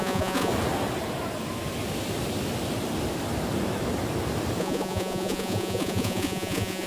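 Steady roar of a monsoon waterfall, an even rushing of falling water that drops a little in level about a second in.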